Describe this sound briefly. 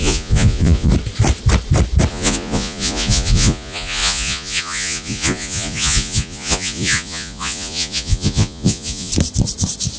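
ASMR trigger sounds close to the microphone: long-nailed fingers scratching the palms in quick, dense strokes.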